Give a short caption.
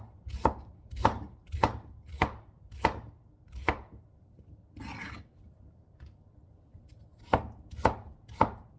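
Chef's knife chopping chunks of kalabasa squash on a cutting board.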